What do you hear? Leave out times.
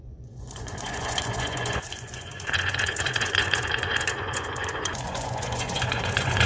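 Glass marbles clinking together.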